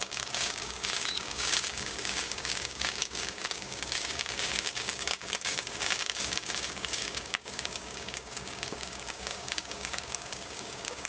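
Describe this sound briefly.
Cabbage and carrot crackling and sizzling as they cook in a stainless steel pot: a dense, steady crackle of many small pops that swells slightly now and then.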